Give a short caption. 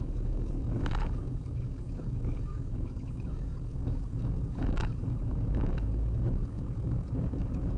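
Steady low rumble of a Maruti Suzuki WagonR driving, heard from inside the cabin.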